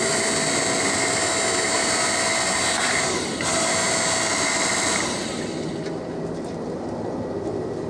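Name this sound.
log splitter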